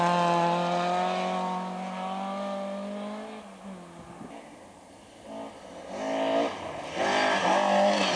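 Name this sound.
rally car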